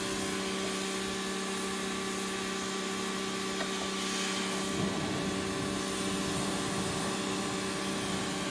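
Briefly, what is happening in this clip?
Electric pressure washer running steadily, its motor and pump giving a constant hum under the hiss of the spray hitting the side-by-side's rear wheel and underside.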